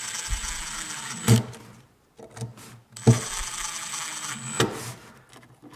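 Metal tape measure's spring-wound blade mechanism whirring twice, each run about a second and a half long and ending in a sharp click. A few lighter clicks fall between the two runs.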